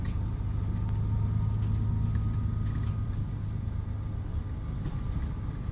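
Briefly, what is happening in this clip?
Solaris Urbino 12 city bus heard from inside while driving: a steady low rumble of engine, drivetrain and road noise, the engine note rising and falling as the bus speeds up and slows.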